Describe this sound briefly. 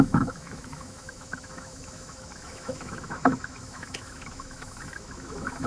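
A kayak being paddled on calm water: paddle strokes with dripping and light splashing. There are a few sharp knocks.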